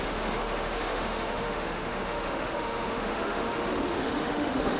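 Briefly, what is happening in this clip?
A passing elevated commuter train.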